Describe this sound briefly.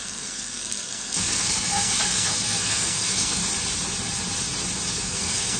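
Minced meat sizzling in a frying pan on a portable cassette gas stove.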